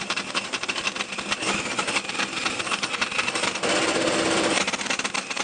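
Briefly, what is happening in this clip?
Vertical bandsaw cutting through a solid aluminium round bar, a steady rasping cut with a fast, dense rattle of the blade teeth.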